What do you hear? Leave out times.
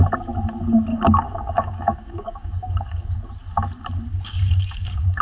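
Water sloshing and splashing around a spearfisher in a wetsuit as he wades chest-deep through lake water.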